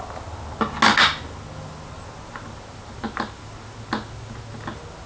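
Plastic ink pad cases being handled, snapped shut and set down on a desk: a cluster of sharp clicks about a second in, then a few lighter clicks and taps.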